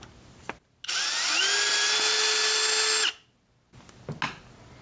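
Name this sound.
cordless screwdriver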